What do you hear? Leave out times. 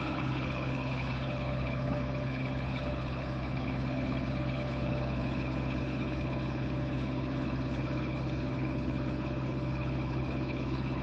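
Genie telehandler forklift's engine running steadily at low speed while it tows a truck on a chain.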